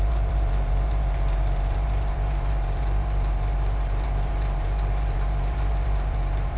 Montluel, Rue Simondy, a compressor
5 July 2011, ~11:00